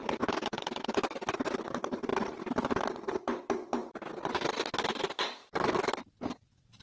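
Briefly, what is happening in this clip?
Steel carving chisel paring walnut by hand.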